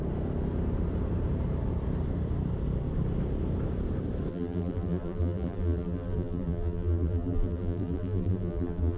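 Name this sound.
motorcycle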